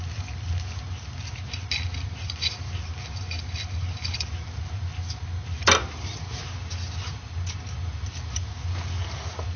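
Hand ratchet and socket turning the small mounting bolts of a transmission range switch: scattered light clicks, with one sharper metallic click about six seconds in, over a steady low hum.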